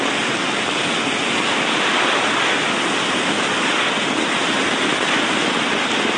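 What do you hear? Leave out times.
Heavy rain pouring steadily onto a flooded city street, a dense even hiss with no let-up.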